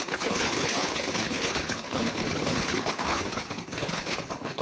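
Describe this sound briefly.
A long string of firecrackers going off on the ground.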